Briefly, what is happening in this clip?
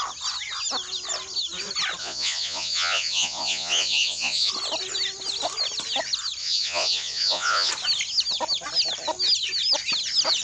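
A flock of chickens clucking as they feed, with many short high chirps running throughout.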